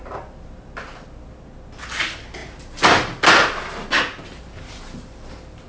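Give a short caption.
Art supplies being packed on a wooden tabletop: pastel sticks clicking and rattling as they are laid into a small box, while plastic cases and a cardboard box are handled and set down. The result is irregular clatters and knocks.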